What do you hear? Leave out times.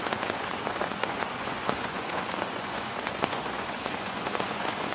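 Steady rain falling, an even hiss of rain with many individual drops ticking close by.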